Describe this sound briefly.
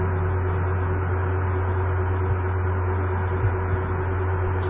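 Steady low electrical hum with a thin higher tone above it and an even background hiss, broken by a few faint ticks. It is the background noise of an open line on a video call.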